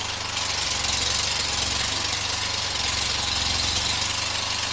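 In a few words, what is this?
truck engine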